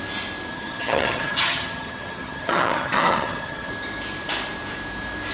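Kitchen handling knocks at a stainless-steel wok range: a few light knocks, then two loud sharp knocks about half a second apart, with a little ringing, as things are set down at the stove. A steady hum runs underneath.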